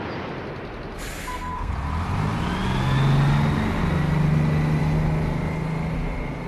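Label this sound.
Morse code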